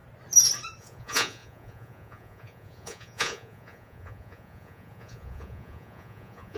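A handful of short, sharp knocks and clicks of tools and parts being handled during repair work on a riding mower, about six in all, the loudest a brief ringing metal clink about half a second in.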